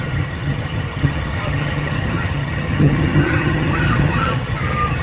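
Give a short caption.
Wind rumbling on the microphone outdoors.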